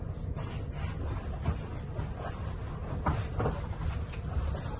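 Bed sheet rubbing and rustling as it is tucked under a mattress, with a few soft knocks, over a steady low hum.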